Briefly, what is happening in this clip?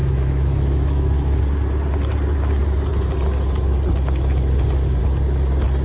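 Motorcycle ride through town traffic: a steady low rumble of engine and wind on the microphone.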